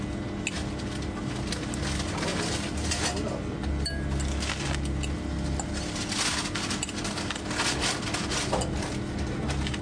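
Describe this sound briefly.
Steady machine hum in a sandwich shop, with scattered clicks and rustles of food being handled and laid on a cutting board.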